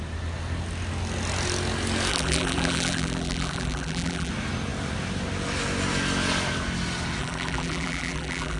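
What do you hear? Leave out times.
Road traffic going by: engine hum and tyre noise from passing vehicles.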